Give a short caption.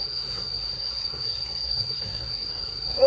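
Insects chirring, a steady high-pitched drone.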